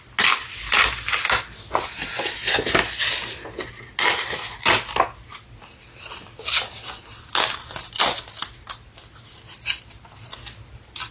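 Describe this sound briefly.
Dyed perforated Rolodex card stock being torn apart along its perforations and handled: an irregular run of short, sharp paper rips and crackles.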